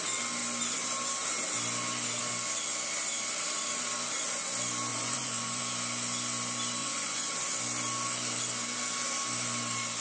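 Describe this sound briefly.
1977 Royal 606 commercial upright vacuum cleaner running on a rug: a steady high whine over a lower hum that comes and goes.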